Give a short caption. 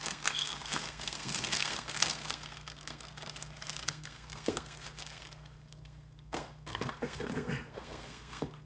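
Packaging being handled and unwrapped.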